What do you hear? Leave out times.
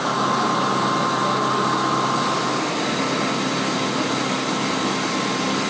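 CNC milling machine cutting Hastelloy with a 16 mm four-flute end mill at 1900 rpm under coolant.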